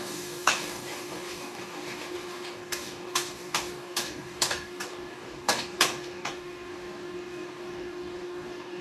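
Utensils clinking and knocking against pots and dishes: one sharp click about half a second in, then about a dozen between two and a half and six and a half seconds in, over a steady hum.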